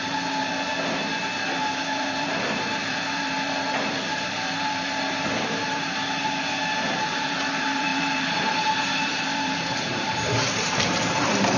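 Toilet paper converting machinery running: a two-lane log saw cutting machine and a rewinder, a steady mechanical hum with a few held tones. It grows louder and rougher about ten and a half seconds in.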